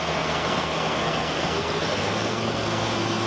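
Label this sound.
forage harvester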